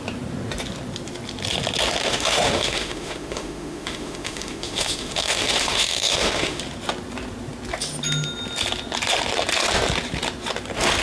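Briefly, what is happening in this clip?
Foil trading-card pack wrappers being torn open and crinkled by hand.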